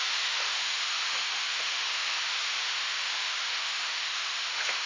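A steady hiss throughout, with a few faint clicks and knocks as the plastic radiator fan assembly is wiggled into its clips on the radiator.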